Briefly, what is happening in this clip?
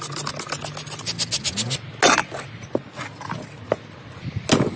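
Knobby rubber motorcycle tyre and inner tube being handled and worked onto a spoked wheel: rubber rubbing and squeaking, with several sharp knocks and a stretch of quick ticking.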